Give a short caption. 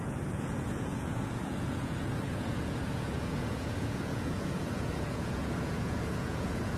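Combine harvester running steadily, its engine and machinery making a loud, even noise that does not change.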